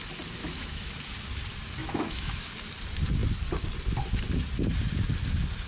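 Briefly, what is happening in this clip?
Raw jerk-seasoned chicken sizzling as it is pressed onto a hot, oiled grill grate, with a steady hiss.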